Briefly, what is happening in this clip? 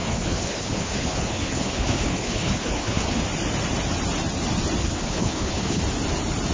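Steady rush of running water from the waterfall and its stream, even and unbroken.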